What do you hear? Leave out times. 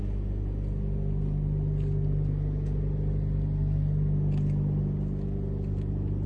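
Thermo King SLX 200 trailer refrigeration unit running.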